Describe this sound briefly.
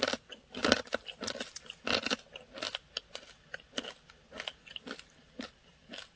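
Close-miked crunching and chewing of dry, uncooked instant ramen noodles: sharp, irregular crackles.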